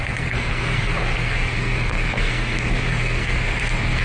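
Steady low hum and hiss of factory machinery, with a few faint ticks and rustles of plastic being handled.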